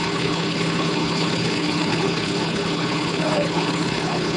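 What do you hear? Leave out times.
A steady mechanical hum at one unchanging pitch, with no revving or passing swells, overlaid by a few brief faint voice-like sounds.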